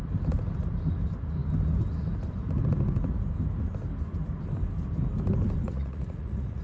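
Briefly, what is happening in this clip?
A car driving, its engine and tyres giving a steady low road rumble that swells and eases a little as it goes.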